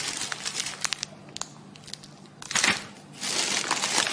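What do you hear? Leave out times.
Thin plastic carrier bags rustling and crinkling as hands rummage through grocery shopping. The sound comes in irregular bursts with short quieter gaps between them.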